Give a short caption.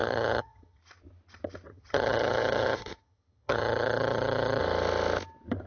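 Dual HPA-powered airsoft rifles (CSI XR-5s with Polarstar engines) firing full-auto.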